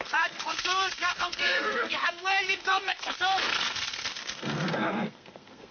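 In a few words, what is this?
horses and crowd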